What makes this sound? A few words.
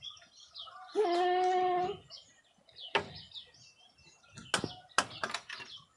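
goat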